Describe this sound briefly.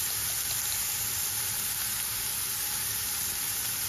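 Ground meat and chopped onions sizzling in oil in a frying pan, stirred with a wooden spoon. A few sharp taps and scrapes of the spoon on the pan stand out.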